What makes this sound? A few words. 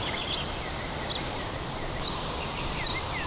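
wind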